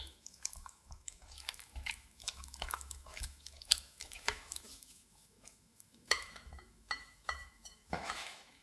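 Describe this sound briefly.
Silicone spatula stirring thick yogurt with olive oil and dill in a glass bowl: quick wet squelching and scraping strokes in runs, with light knocks against the glass.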